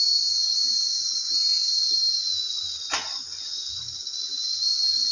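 A steady high-pitched hiss with a thin, steady whistling tone in it, and one sharp click about three seconds in.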